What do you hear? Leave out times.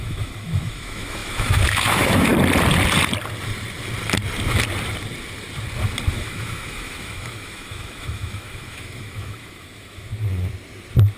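Creek whitewater rushing past a camera on a whitewater canoe running a rapid.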